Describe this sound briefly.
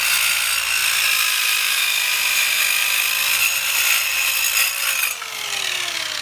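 TACKLIFE TCS115A compact circular saw starting and cutting through a wooden board with a loud, steady whine.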